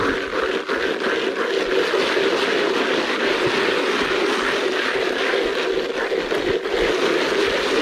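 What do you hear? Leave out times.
A hand tool scraping and rubbing render across a wall in continuous back-and-forth strokes.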